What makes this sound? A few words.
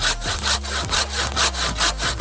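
hand saw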